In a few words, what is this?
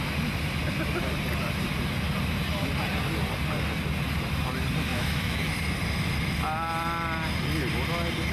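motor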